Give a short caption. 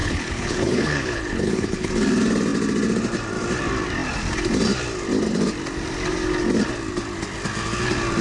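A Yamaha YZ250-series two-stroke dirt bike engine being ridden along a trail. The revs climb and fall again and again as the throttle is worked.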